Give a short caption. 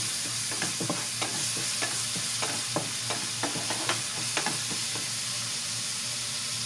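Chopped onion and garlic sizzling in hot oil in a nonstick wok, stirred with a wooden spatula that knocks and scrapes against the pan.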